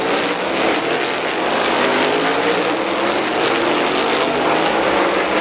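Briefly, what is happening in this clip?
Several race cars' engines accelerating out of a tight corner one after another. Their pitch climbs again and again, and the cars overlap into a continuous loud drone.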